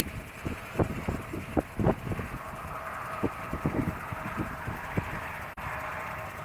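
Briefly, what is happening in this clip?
Wind rumbling on a phone microphone, mixed with handling and walking noise over crop stubble.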